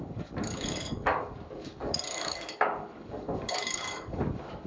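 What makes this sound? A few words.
ratchet wrench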